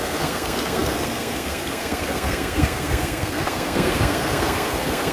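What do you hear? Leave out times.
Small estuary waves washing and lapping along the edge of a sandbank, a steady watery hiss, with low gusts of wind buffeting the microphone.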